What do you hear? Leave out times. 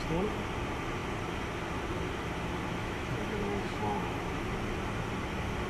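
Steady cabin noise of an aircraft in flight.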